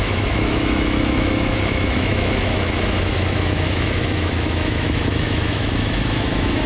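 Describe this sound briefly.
Honda NX250 single-cylinder four-stroke motorcycle engine running at a steady cruise, heard from the rider's position over a haze of wind and tyre noise on a gravel road.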